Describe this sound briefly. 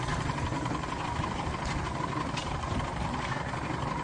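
A 200-horsepower outboard motor running steadily at trolling speed, with wind on the microphone and water washing past the hull.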